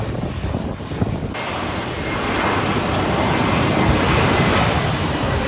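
Jet airliner (an Airbus A321) on low final approach, its engine rush building gradually as it comes nearer, with wind buffeting the microphone.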